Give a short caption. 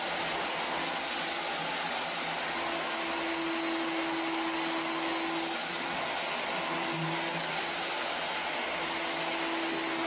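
Canister vacuum running steadily, sucking up sanding dust from a bare wooden floor through a long wand and floor nozzle, with a humming tone that comes and goes.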